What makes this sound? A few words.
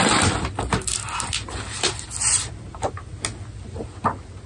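plastic wrap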